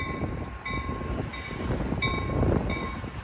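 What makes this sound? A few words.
train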